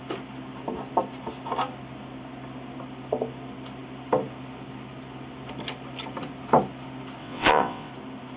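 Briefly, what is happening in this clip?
Wooden pieces handled on a workbench: a strip of old cherry and wooden pattern pieces knocked and set down, giving scattered sharp clacks with light rubbing in between.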